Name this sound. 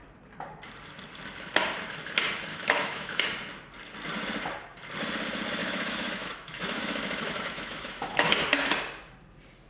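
sewing machine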